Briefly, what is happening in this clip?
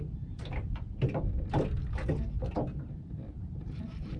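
Irregular clicks and knocks of a fishing rod and reel being cranked against a hooked catfish, over a steady low rumble of wind on the microphone.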